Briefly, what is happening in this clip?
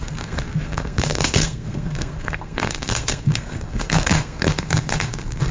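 Velcro hook-and-loop strips sewn on a terry bath towel being scratched and pulled apart by fingers: an unbroken run of irregular, short crackling rips.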